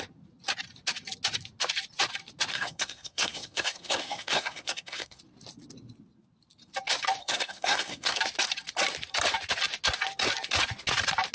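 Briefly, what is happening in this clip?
A long-handled hand tool scrapes and rakes soil and leaf litter along a concrete kerb, with irregular scratchy strokes and a few heavier knocks.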